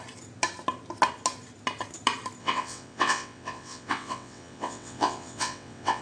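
Spatula scraping and knocking against the rim of a bowl as marinated minced meat is scraped out into a pan. It makes about three sharp knocks a second, each with a short ring.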